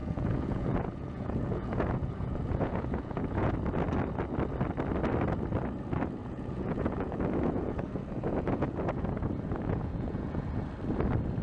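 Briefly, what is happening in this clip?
International 544 tractor's four-cylinder gasoline engine running steadily as the tractor pulls a six-foot King Cutter rotary mower through grass.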